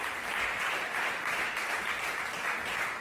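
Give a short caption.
Audience applauding steadily, dense clapping.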